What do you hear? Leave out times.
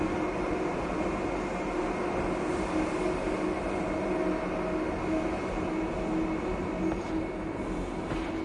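Madrid Metro 3000-series electric train pulling out of the station and accelerating away.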